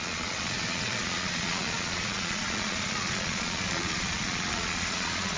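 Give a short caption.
A truck engine idling steadily.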